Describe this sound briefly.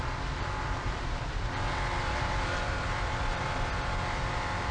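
Porsche 944 Spec race car's four-cylinder engine under racing load, heard from on board with road noise.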